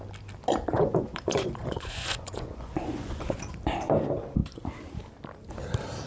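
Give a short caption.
Close-miked eating sounds of people eating fufu and efo riro soup by hand: irregular chewing, lip-smacking and mouth clicks.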